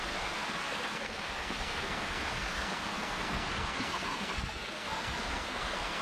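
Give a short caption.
Loud, steady rush of a waterfall pouring into a rock pool.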